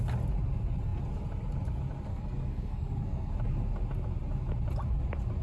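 Low, steady rumble of a Nissan Magnite compact SUV heard from inside the cabin as it creeps along at walking pace, with a couple of faint clicks.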